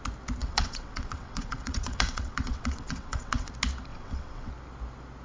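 Quick, irregular typing on a computer keyboard, a run of key clicks as a search phrase is entered, stopping about three and a half seconds in.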